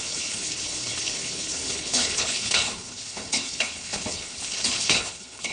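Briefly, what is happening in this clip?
Diced carrot and smoked bacon sizzling in butter in a stainless steel pot, stirred with a metal spoon.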